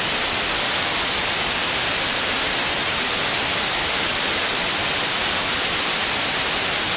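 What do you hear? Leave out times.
Steady radio static hiss from a software-defined radio receiver tuned to 433.9 MHz, even and unchanging, strongest in the high treble.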